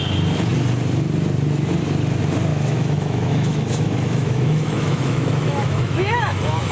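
Steady, loud low rumble of street traffic and market bustle, with a brief high steady tone at the start and a voice near the end.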